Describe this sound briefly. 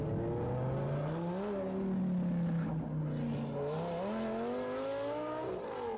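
Sports car engines in quick succession: a Porsche 993 Carrera RS flat-six idling.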